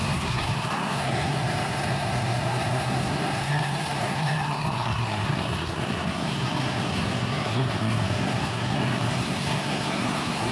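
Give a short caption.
Several demolition-derby pickup trucks' engines running and revving at once, their pitches rising and falling as they drive and push against each other.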